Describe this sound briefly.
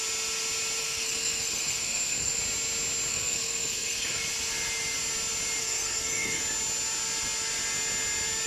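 Spindle of a homemade CNC router running with a steady high whine while its small bit carves lettering into a softwood board.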